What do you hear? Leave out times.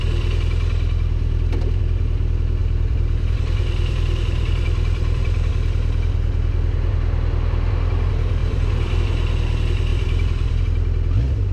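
Touring motorcycle engine idling steadily.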